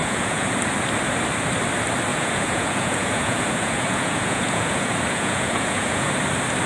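Steady rushing noise of flowing water, even throughout, with a constant high hiss above it.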